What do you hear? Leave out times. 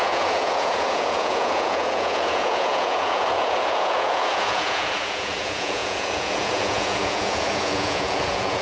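The four TP400 turboprop engines of an Airbus A400M running with their eight-bladed propellers turning as the aircraft moves along the runway.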